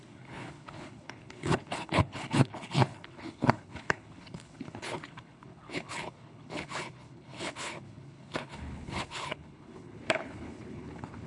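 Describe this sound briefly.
Kitchen knife slicing a head of raw cabbage on a plastic cutting board: irregular crunching cuts with the blade knocking on the board, coming in quick runs as the cabbage is shredded.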